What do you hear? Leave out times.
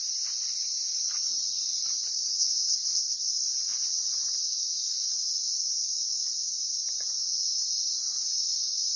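Steady high-pitched shrill of insects calling together without a break, with faint brief rustles now and then.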